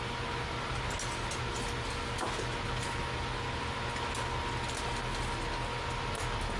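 Steady low electrical hum with a faint constant whine, broken by a few sharp clicks from small objects being handled, the loudest about two and six seconds in.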